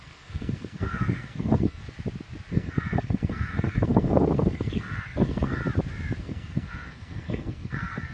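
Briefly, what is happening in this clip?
Crows cawing over and over.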